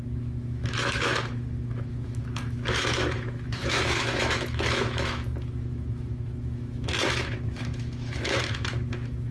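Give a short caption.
A hard plastic foraging cup holding dry kibble being nosed and tipped over by a cat on a hard floor. The kibble rattles inside and the plastic knocks and scrapes on the floor in several short bursts, with quieter gaps between.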